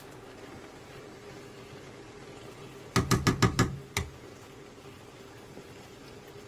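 Wooden spatula knocking against a frying pan, five quick raps about three seconds in and then one more, over a steady faint background hiss from the stir-fry cooking.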